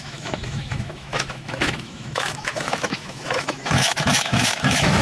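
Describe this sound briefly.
Irregular knocks, rattles and scrapes of a scrapped child's minibike being dragged out of a pile of rubbish and set down, its metal frame and plastic bodywork clattering.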